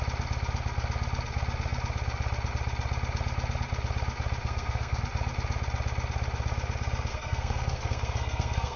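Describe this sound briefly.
Motorcycle engine running steadily at idle, low in pitch and even, with no revving.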